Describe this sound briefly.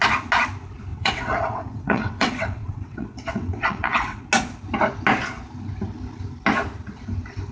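Wooden spatula knocking and scraping against a frying pan while stir-frying yacon and carrot in a sauce that is cooking down: irregular clicks and scrapes.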